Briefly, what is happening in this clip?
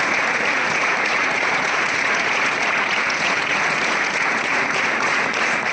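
Audience applauding: sustained, steady clapping from a crowd that runs on without a break.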